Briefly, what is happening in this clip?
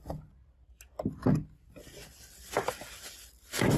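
Hard plastic robot vacuum parts.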